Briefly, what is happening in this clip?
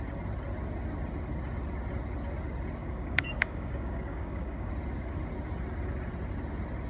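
Ford EcoBoost engine idling steadily, heard from inside the cab.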